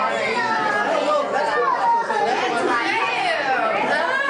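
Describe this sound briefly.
Several voices talking over one another at once, some of them high-pitched, with no single voice clear.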